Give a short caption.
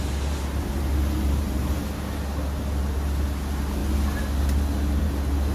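Water taxi's engine running steadily under way, a loud low drone with the rush of churning wake water behind the stern.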